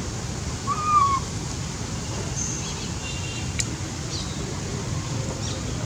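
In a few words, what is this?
animal call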